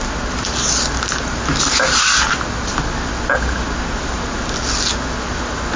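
Short rustles and crackles of paper and tape being handled, as the backing liner is peeled from double-sided scor-tape along the edge of a paper background, with one sharp tick near the middle. A steady low hum runs underneath.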